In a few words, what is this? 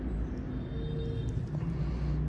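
background noise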